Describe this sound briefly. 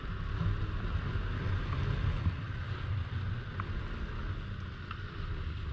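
Snowmobile engine and track running steadily under way, with wind buffeting the microphone.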